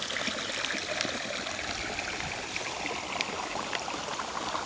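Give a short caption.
Water pouring steadily from an outlet pipe into a shallow pool, splashing and trickling.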